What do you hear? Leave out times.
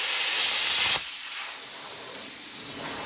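Bestarc BTC500DP plasma cutter cutting quarter-inch steel flat bar.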